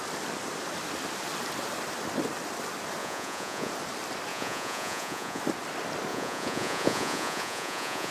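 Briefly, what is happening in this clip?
Choppy river waves lapping and the wash of a passing tanker ship, with steady wind rumbling on the microphone.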